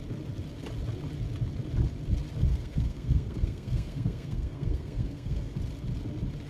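Heavy rain drumming on a car's roof and windows, heard from inside the cabin, over a continuous low, uneven rumble.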